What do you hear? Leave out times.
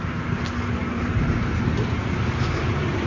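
Steady low rumble of nearby road traffic.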